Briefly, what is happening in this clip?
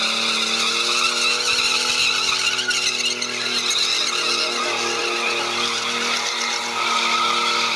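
Holden VN Commodore doing a burnout: its engine is held at high revs while the rear tyres spin and squeal, the revs wavering now and then.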